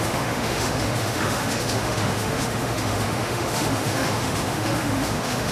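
Water splashing and pattering steadily, with many small wet clicks, as wet hands clean and peel a geoduck on a wet plastic-covered surface.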